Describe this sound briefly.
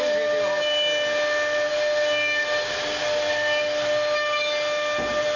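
CNC router spindle carving a relief pattern into a solid wood panel: a steady hiss of the bit cutting wood.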